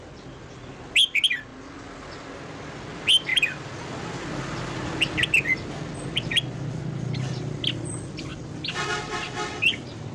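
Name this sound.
bulbul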